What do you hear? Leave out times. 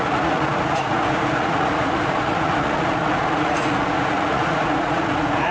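Steady running noise of a commercial gas wok burner and a kitchen exhaust hood fan, with a constant hum of several steady tones under it.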